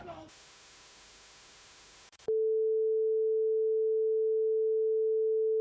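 A shout cut off by television static hiss for about two seconds, then a loud, steady broadcast test tone that starts suddenly about two and a half seconds in, sounding with the colour bars.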